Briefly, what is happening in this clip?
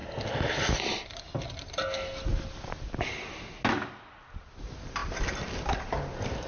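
Metal hand tools clinking and clattering as they are handled and set down.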